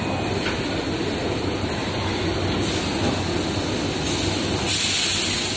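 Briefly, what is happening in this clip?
Automatic woven-sack bagging machine running.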